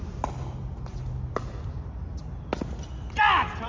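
A doubles pickleball rally: three sharp pops of a plastic pickleball off paddles, about a second apart, the last one weaker. A loud shout from a player comes near the end.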